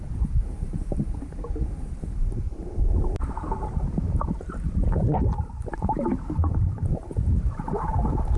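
Muffled underwater sound picked up through a waterproof action-camera housing: a steady low rumble of moving water with irregular knocks and clicks from the camera and hand moving close to the lake bottom, the knocks coming thicker in the second half.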